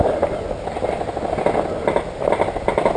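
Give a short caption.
Footsteps crunching through dry scrub and gravel, with rustling of clothing and gear, in an uneven walking rhythm.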